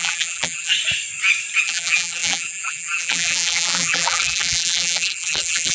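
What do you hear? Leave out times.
Night swamp chorus of frogs calling in many short repeated notes over a steady high-pitched insect drone.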